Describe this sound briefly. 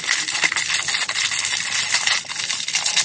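Thin plastic bag crinkling as it is worked off a toy train.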